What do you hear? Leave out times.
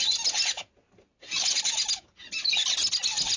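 Fischer's lovebird nestlings giving raspy, hissing begging calls.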